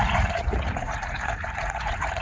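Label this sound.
background hiss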